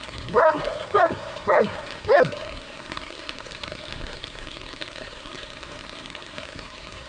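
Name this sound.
dog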